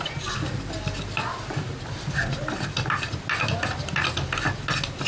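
Hardwood parts of a handmade wooden toy combine harvester clicking and knocking together as they are handled and fitted on a wooden floor. Irregular clacks, busier in the second half.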